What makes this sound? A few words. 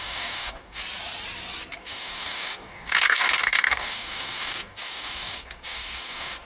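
spray can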